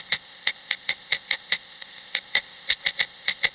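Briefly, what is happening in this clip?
Touchscreen phone keyboard clicks from someone texting.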